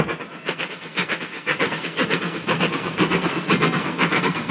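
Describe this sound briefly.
LB&SCR E4 class 0-6-2 tank engine No. 473 working a passenger train.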